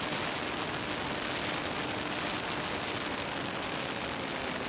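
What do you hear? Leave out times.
Wind rushing over an Easy Glider Pro RC glider's onboard microphone, with the faint hum of its electric motor and propeller.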